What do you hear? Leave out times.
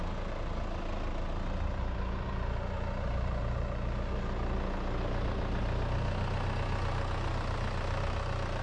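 Farm tractor engine running steadily and loud, working a front-end loader.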